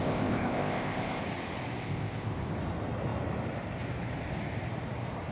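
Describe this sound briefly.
Sea waves and wind on the microphone.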